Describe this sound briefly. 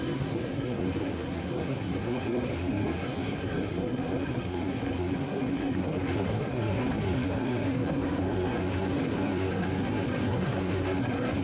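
A small motorcycle's engine runs steadily on the move.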